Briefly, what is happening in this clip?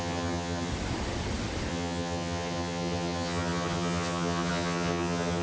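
Steady rushing noise of wind buffeting the microphone and surf washing on a rocky shore.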